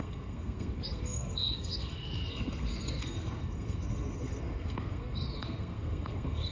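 Small birds chirping in short gliding calls over a steady low background rumble, with a few sharp taps of a tennis ball bouncing on the hard court.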